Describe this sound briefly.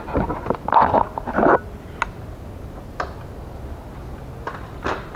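Scattered handling noises: short knocks, clicks and scrapes.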